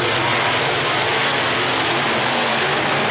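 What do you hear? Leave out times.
Engines of dirt-track modified race cars running together in a loud, steady drone, without sharp revving.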